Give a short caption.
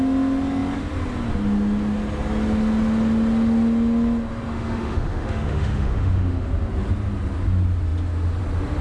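BMW E30 325i's 2.5-litre straight-six heard from inside the cabin, working hard on track.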